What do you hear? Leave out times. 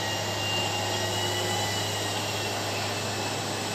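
Crawler crane working a lifted shipping container.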